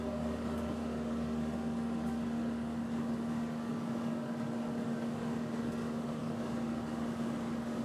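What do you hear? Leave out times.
Mobile boat hoist (travel lift) running steadily under load, its engine and hydraulic drive giving an even drone with a few held tones.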